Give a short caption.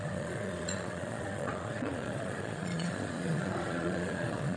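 Sharp metallic clinks of stainless steel chafing-dish lids and crockery being handled, a few separate knocks.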